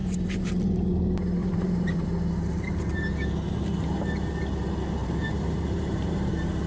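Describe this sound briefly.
Small fishing boat's engine and net hauler running with a steady low drone.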